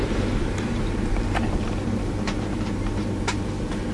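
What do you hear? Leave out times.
Steady hum inside the passenger car of a limited express train stopped at a station.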